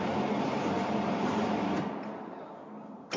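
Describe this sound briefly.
Seitan maker's dough-kneading mixer running steadily.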